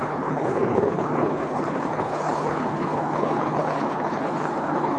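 Steady rushing background noise with a low hum underneath, holding at one level with no clear events.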